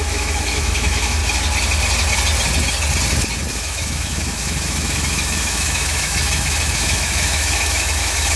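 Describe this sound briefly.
Custom Jeep's 350 Chevy V8 running steadily through its Magnaflow dual exhaust, a continuous low rumble.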